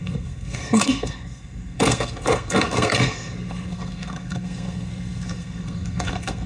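A few sharp clicks and taps from handling a colouring pen and binder supplies, bunched about one and a half to three seconds in, then faint small ticks of colouring in, over a steady low hum.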